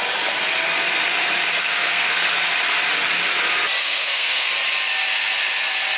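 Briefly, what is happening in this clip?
Power drill boring holes into a pine disc, in a string of short runs broken by silent gaps.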